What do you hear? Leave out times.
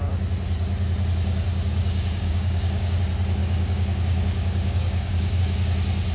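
Touchless automatic car wash at work on a side-by-side UTV: water spray hissing over the vehicle over a steady low machine hum.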